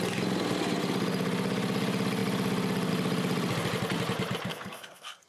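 A 5 hp horizontal-shaft small engine runs steadily, then is shut off a little under four seconds in, winding down and dying away to quiet within about a second and a half.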